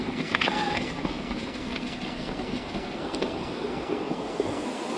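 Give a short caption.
Mountain bike rolling over a rough trail: tyre noise with occasional knocks and rattles from the bike.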